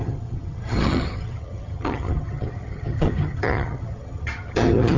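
A few clicks and knocks as the Whirlpool-built gas dryer is plugged back in and handled. About four and a half seconds in, the dryer starts up for a test run after its gas valve coils were replaced: its drum motor runs with a steady hum and low rumble.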